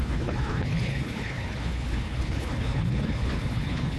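Street traffic: a steady low rumble of cars running along the road, with two short clicks in the first second and a vehicle's engine rising in pitch about three seconds in.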